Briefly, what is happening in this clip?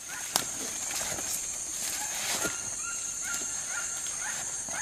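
Tropical rainforest ambience fading in after a brief silence.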